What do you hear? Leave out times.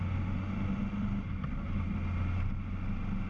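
Motorcycle engine running at road speed with wind noise. Its note shifts a few times as the bike speeds up and slows.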